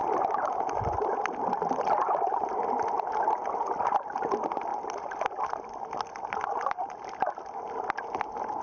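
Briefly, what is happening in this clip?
Underwater sound picked up by a camera in its waterproof housing: a steady, muffled water rush with many fine crackling clicks, and a few dull low bumps.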